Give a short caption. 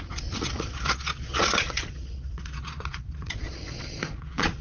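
Small cardboard box handled and opened by hand: irregular rustling, crinkling and tearing of the card packaging, with a few sharp clicks and taps.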